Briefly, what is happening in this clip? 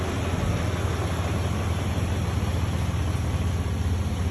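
Ram pickup truck's engine idling with a steady low rumble, gradually growing fainter.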